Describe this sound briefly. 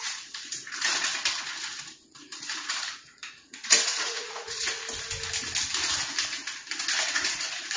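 Dry potato pancake mix pouring and being shaken out of a packet into a glass bowl, in several spells of gritty hiss.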